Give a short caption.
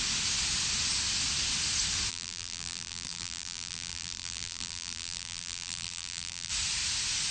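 Massed calls of a huge flock of European starlings, blending into a steady, even high hiss with no single call standing out.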